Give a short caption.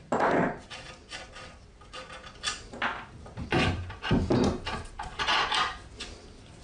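Hand-tool work on a rusty reel mower: a socket ratchet wrench turned in short strokes.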